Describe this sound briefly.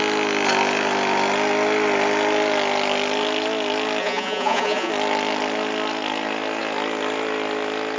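Gas engine of a remote-control tracked slope mower running steadily while it cuts tall, thick grass with the deck lowered.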